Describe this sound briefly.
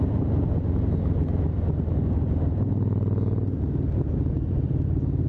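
Harley-Davidson Sportster 1200 V-twin engine with a Screamin' Eagle Stage IV build, running under way at a steady cruising note.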